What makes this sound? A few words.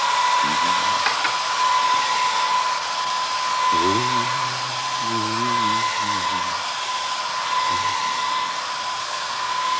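whirring hum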